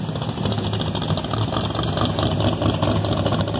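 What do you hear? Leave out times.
Lifted square-body Chevrolet 4x4 pickup's engine running through a loud exhaust.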